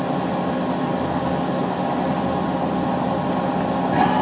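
Hitachi Seiki HT-25D CNC lathe running with its ten-inch chuck spinning: a steady mechanical hum with a thin high whine. A little past four seconds the sound gets slightly louder and a higher tone joins in.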